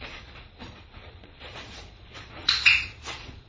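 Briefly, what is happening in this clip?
Light taps and shuffles of a dog's paws on and around a small plastic step-stool perch.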